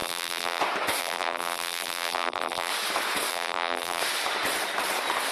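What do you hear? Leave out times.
Many New Year's Eve fireworks and firecrackers going off at once.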